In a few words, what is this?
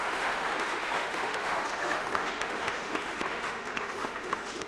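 applause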